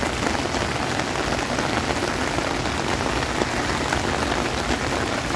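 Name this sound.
rain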